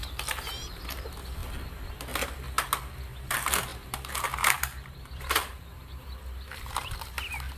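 Plastic toy cars clattering and knocking against each other and a plastic basket as they are handled and put in, in a series of irregular knocks.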